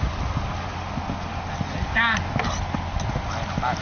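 Hoofbeats of a young grey horse cantering on a sand arena, a run of soft, quick thuds. A short, wavering voice call cuts in about two seconds in.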